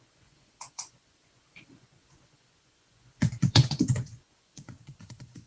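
Computer keyboard typing: two light keystrokes about half a second in, a quick flurry of keystrokes about three seconds in, the loudest part, then a run of lighter, rapid keystrokes.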